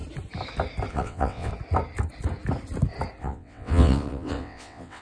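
Irregular light taps and clicks, a few a second, with a heavier knock about four seconds in.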